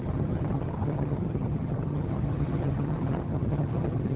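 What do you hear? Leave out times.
Speedboat motor running steadily under way, mixed with wind buffeting the microphone.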